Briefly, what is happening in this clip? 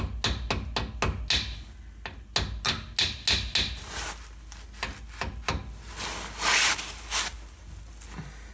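Ball-peen hammer giving light taps to a new pinion seal, driving it into a Dana 30 front differential housing.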